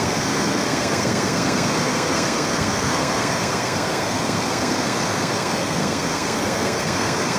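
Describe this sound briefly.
Heavy rain from a thunderstorm downpour falling steadily, an even hiss.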